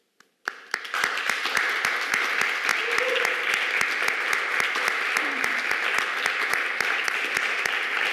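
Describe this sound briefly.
Small audience applauding.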